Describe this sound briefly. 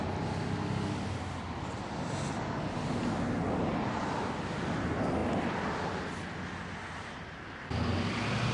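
Diesel engines of a forage harvester and a silage dump truck working side by side while chopping corn.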